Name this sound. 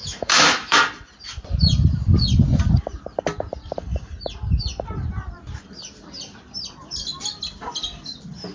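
angle grinder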